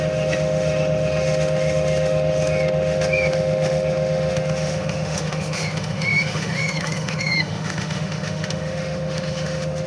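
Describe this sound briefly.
Newly hatched quail chicks peeping in short, high chirps over a steady low mechanical hum.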